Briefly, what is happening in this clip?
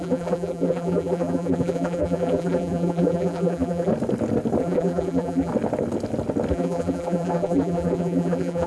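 Liquid bubbling continuously: a dense, unbroken stream of light bubble pops, mostly low in pitch and steady throughout.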